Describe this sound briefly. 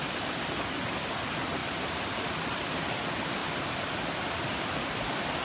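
Steady rush of a mountain waterfall, water pouring and splashing over rocks, an even hiss with no change in level.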